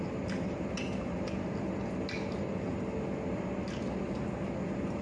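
Eating by hand: chewing and fingers mixing rice on a steel plate, with about six short, sharp, wet clicks spaced irregularly over a steady faint hum.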